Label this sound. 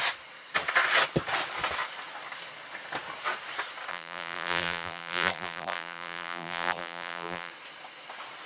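rustling cloth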